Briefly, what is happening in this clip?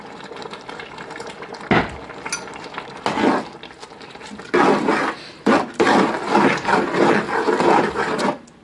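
A long spoon stirring thick zucchini adjika in a large aluminium pot, scraping against the pot.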